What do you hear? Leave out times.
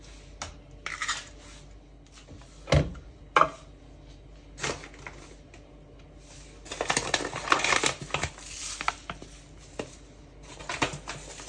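Kitchen handling sounds.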